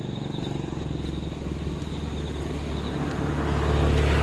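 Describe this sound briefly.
Motorcycle engine running as the bike rides away uphill on a wet road.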